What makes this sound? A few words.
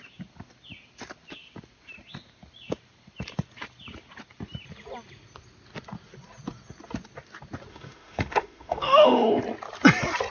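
footsteps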